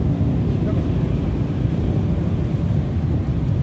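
Steady low rumble of busy city road traffic, cars and motorbikes passing close by.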